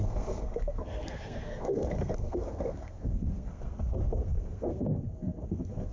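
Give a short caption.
Wind rumbling on the microphone over water noise around a small fishing boat, with uneven splashing as a hooked bass is fought to the boat.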